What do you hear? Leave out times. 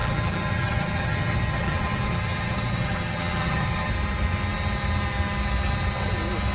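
Quadcopter drone in flight overhead: a steady, many-toned propeller hum, with a low rumble underneath.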